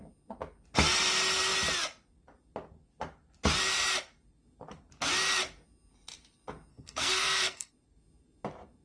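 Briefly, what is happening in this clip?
Black+Decker cordless drill/driver unscrewing hold-down screws from an aluminium plate. The motor whines in about ten short bursts, with small clicks and taps between them.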